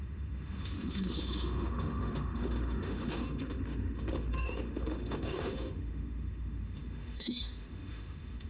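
Metal hand tools clinking and jingling as they are handled, with one loud, sharp metallic clink that rings briefly about seven and a half seconds in.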